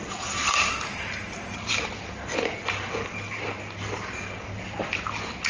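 A person biting into and chewing a crisp red apple: one sharp crunch about half a second in, then a few fainter crunches at irregular intervals.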